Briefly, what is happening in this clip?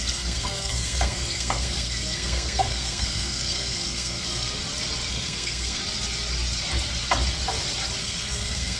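Butter and garlic sizzling in a frying pan as a steady hiss, with a spatula clicking against the pan a few times as it is stirred, over a steady low hum.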